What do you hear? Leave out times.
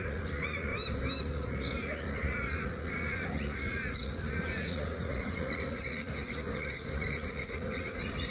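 A honey bee swarm buzzing, a steady hum of many bees.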